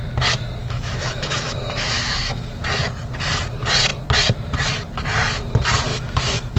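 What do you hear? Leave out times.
Texture paste being spread and rubbed onto a paper collage page.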